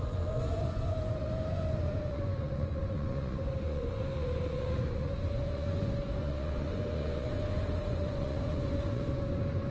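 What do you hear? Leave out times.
Motors of a 5-inch FPV quadcopter whining, the pitch wavering up and down as the throttle changes.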